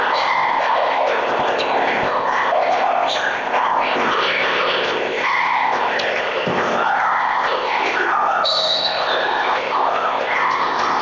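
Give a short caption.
A basketball being dribbled on a hardwood gymnasium floor during play, with a crowd of spectators calling and talking in the big, echoing gym.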